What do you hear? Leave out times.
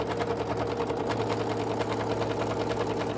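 Domestic sewing machine running steadily at speed, its needle going up and down in rapid, even strokes while free-motion stitching over fabric.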